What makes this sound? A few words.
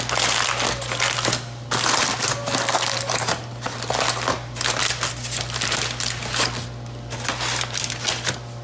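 aluminium foil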